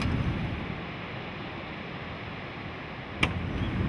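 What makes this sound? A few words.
surf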